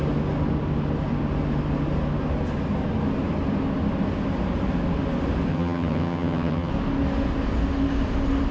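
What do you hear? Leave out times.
Cabin running noise of an LRT Kelana Jaya line car, a driverless linear-induction-motor metro train, travelling along the track: a steady rumble.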